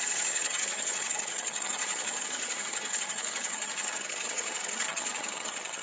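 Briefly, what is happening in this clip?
A woodturning gouge cutting into a wooden blank spinning on a lathe, a steady noisy cut with shavings thrown off.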